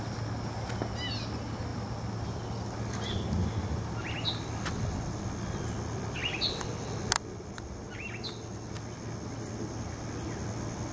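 Lakeside woodland ambience: scattered short bird chirps over a steady high insect drone and a low steady hum. A single sharp click about seven seconds in.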